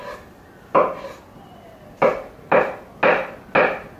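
Kitchen knife cutting boiled potato on a wooden cutting board. Each cut ends in a sharp knock of the blade on the board, about seven in all. They start slow and come about two a second in the second half.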